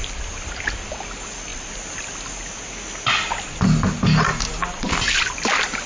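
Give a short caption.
Pool water splashing and sloshing as a person moves about in a swimming pool.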